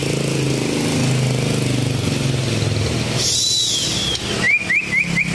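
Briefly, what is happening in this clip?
White-rumped shama singing in bursts of fast, canary-like trills of rapidly repeated high notes.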